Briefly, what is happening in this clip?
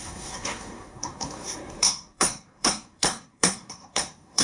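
Hammer blows on a drift held in a tractor half-shaft bearing housing, knocking out the old leather oil seal.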